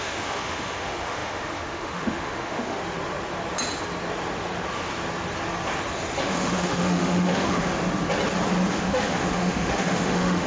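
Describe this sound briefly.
Steady workshop hiss with a few short metallic clicks and knocks as steel arbor parts and a heavy brake drum are handled on a brake lathe's arbor.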